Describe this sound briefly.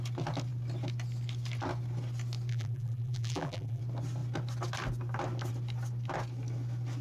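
Scattered light clicks, taps and rustles of a cable being coiled around a plastic game controller carrying a metal phone-mount plate as it is handled and turned, over a steady low hum.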